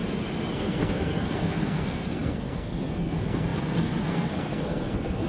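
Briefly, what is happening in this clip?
A passenger train hauled by a PKP class EP08 electric locomotive running past close on the next track, heard from aboard a moving train.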